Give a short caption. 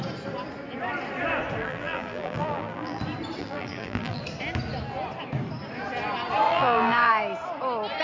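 A basketball being dribbled and bounced on a hardwood gym floor during play, with knocks throughout.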